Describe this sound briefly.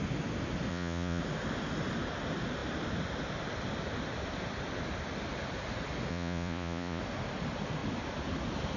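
Ocean surf breaking on the shore, a continuous rush of waves, with wind buffeting the microphone.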